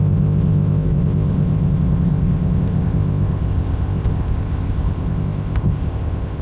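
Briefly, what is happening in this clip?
Steady low road and engine rumble inside a moving car's cabin.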